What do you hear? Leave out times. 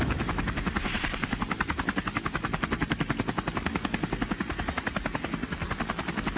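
Helicopter flying overhead.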